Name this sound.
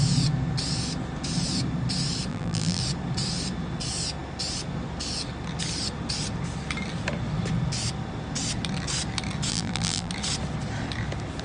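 spray paint can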